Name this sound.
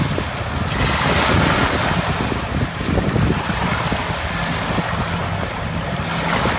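ocean waves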